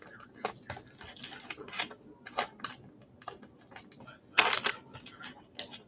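Trading cards and card packs being handled: faint, irregular light clicks and rustles as cards are flicked through and sorted, with one louder rustle lasting about half a second a little past halfway.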